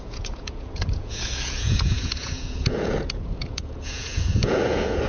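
Butane torch head on a gas canister being lit: a string of sharp igniter clicks, a high hiss of gas from about a second in, then, near the end, a louder steady rushing as the torch flame burns.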